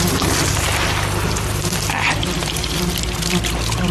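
Water spraying and splattering onto grass from an open joint in a ram pump's plastic drive pipe as the pipe ends are pushed back together.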